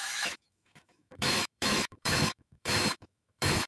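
Cordless drill boring holes into a wooden bed-frame panel, in about six short bursts that each stop abruptly.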